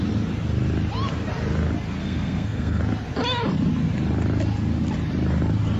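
Nursing mother cats purring faintly and steadily, while a newborn kitten gives a short rising squeak about half a second in and a louder, wavering mew about three seconds in.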